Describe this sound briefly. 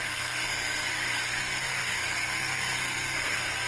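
String trimmer motor running steadily as it cuts grass at the lawn edge.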